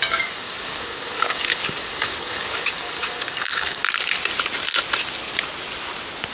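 A small packet crinkling and tearing as it is handled and opened by hand, a scatter of light crackles that bunch into a louder flurry about three and a half to four and a half seconds in.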